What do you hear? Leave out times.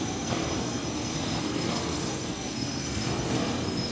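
Radio-controlled model jet dryer trailer blowing as it is driven around the track: a steady rushing whoosh with a constant high whine over it.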